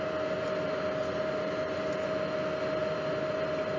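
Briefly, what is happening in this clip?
Steady hiss and hum of a running electric fan with one constant whining tone, unchanging throughout.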